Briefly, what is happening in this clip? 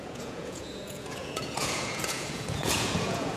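Badminton shuttlecock being struck by rackets now and then, with short shoe squeaks on the court floor, in a large sports hall.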